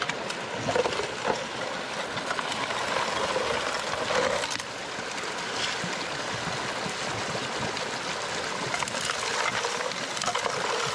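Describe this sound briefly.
Shallow rocky river running, a steady rush of water over stones.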